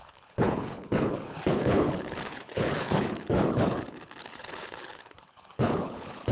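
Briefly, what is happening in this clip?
Fireworks going off close by in rapid succession: a dense string of bangs and crackling.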